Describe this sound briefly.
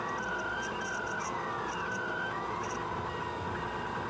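Delta 3D printer printing.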